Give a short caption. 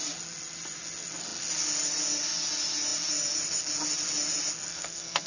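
Angle grinder with an abrasive disc grinding the black coating off an old frying pan.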